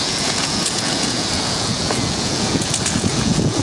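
Large bonfire of wooden planks and scrap burning hard, crackling and popping steadily with many small sharp snaps.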